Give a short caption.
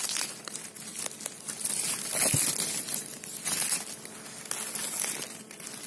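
A hand scraping aside dry conifer needles, twigs and dead leaves on a forest floor.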